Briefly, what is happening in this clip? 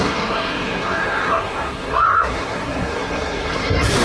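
Small Black Sea waves washing onto a sandy beach.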